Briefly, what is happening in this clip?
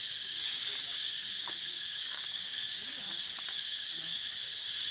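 Insect chorus droning steadily at a high pitch, with a few faint clicks scattered through and one sharper click in the later part.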